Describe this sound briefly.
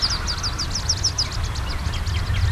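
Small birds singing.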